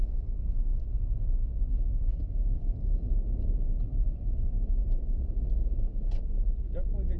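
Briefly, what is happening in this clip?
Steady low rumble of a car driving, heard from inside the cabin.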